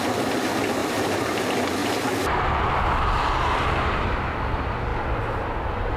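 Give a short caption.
Coal moving on a mine conveyor belt: a steady, even clatter of rock riding on the belt.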